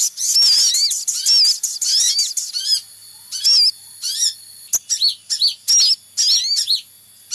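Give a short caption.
Rapid, high-pitched chirping and twittering in quick busy bursts: recorded calls of Van Hasselt's (purple-throated) sunbird mixed with little spiderhunter calls. It is a looped lure track used to draw sunbirds and other small birds in for trapping.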